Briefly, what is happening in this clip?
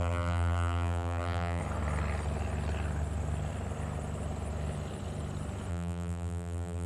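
Cessna 172N Skyhawk's four-cylinder engine and propeller at full takeoff power: a steady drone that grows louder as the plane rolls and lifts off.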